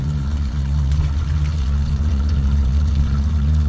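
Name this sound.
motor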